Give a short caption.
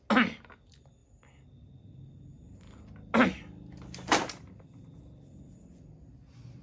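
Blister-packed toy sets on cardboard cards being handled and laid down: crinkling of the plastic packaging, with a handful of sharp clacks as the cards knock together or drop onto the pile.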